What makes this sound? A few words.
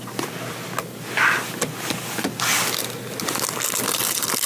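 foil wrapper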